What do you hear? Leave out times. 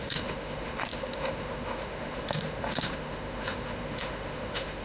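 Close-up eating sounds of fried chicken and rice eaten by hand: scattered short wet clicks and smacks of chewing and fingers working the food.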